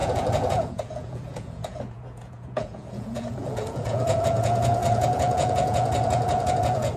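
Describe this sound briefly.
Brother computerized sewing machine stitching a long-length gathering row, in three runs.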